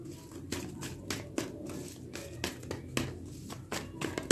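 Tarot cards being shuffled by hand: a quiet, irregular run of soft clicks and taps.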